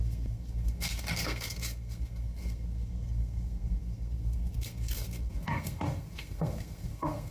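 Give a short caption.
Kitchen prep sounds.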